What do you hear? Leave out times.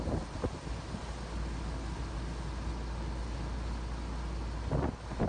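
Wind buffeting the microphone of a moving vehicle over the low rumble of the ride.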